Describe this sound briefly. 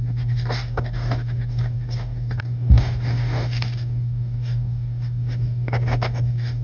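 Black pen scratching on a thin graph-paper journal page in many quick short strokes, writing cursive script, over a steady low hum.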